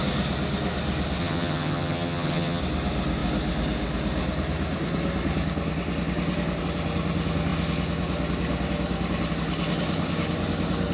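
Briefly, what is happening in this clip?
Diesel locomotive engine running steadily at low power as it slowly hauls a passenger train forward, with a deep, continuous engine sound throughout.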